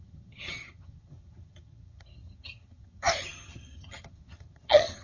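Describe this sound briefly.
An excited dog at close range making a few short, sharp, breathy snorts, about four in all.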